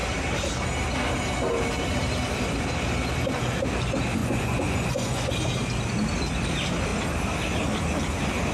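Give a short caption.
Large sawmill band saw running as timber is fed through it: a steady high whine over a low hum.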